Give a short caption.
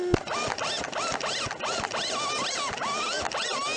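Fast-forwarded sound from inside a pickup truck's cab, run at many times normal speed: a dense, rapid chatter of ticks with short warbling chirps.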